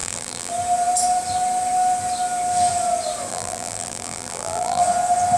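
Wolves howling through a TV's speakers: one long, steady howl that drops in pitch as it fades, then several overlapping howls rising in about four and a half seconds in, with faint bird chirps behind.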